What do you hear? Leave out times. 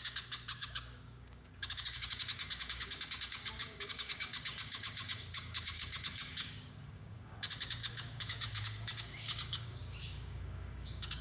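Eurasian tree sparrow singing the fast rolling 'gereja tarung' (fighting sparrow) chirp series.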